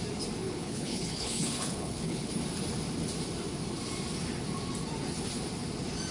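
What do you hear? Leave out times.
Cabin noise aboard the Euskotren UT-901 electric multiple unit under way: a steady low rumble of the wheels running on the track, with a few faint clicks.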